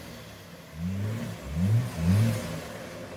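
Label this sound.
diesel engine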